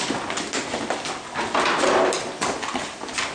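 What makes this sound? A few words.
horse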